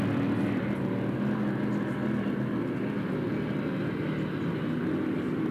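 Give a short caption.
Grand Prix hydroplane engines running flat out in a race.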